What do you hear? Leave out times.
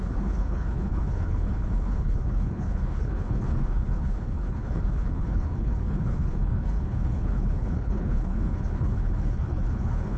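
A car driving.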